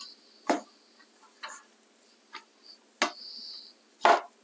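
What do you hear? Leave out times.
Cleaver chopping rehydrated wood ear mushrooms on a wooden cutting board: four sharp knocks on the board.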